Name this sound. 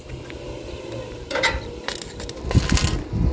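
metal clinks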